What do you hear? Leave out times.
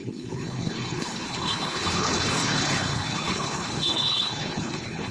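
Motorcycle engine running steadily while riding.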